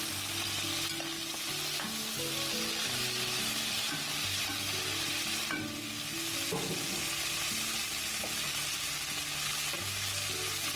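Squirrel meat, onion and tomato sizzling in a pot while being stirred and turned with metal tongs, which clack against the pot a few times. The sizzle dies down near the end.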